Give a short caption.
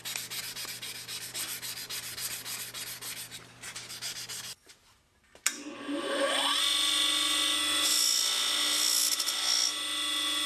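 Steel screwdriver shaft wet-sanded by hand on sandpaper, a run of rubbing strokes.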